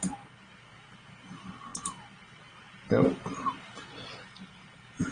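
A few scattered sharp clicks of a computer mouse, a second or more apart, with one short vocal sound about two and a half seconds in.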